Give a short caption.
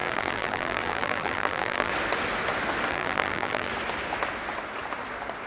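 Audience applauding.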